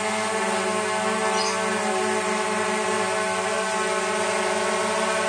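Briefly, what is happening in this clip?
DJI Mavic Air 2 quadcopter hovering, its four motors and propellers giving a steady whine made of several stacked tones. The pitch wavers slightly as the drone holds its position.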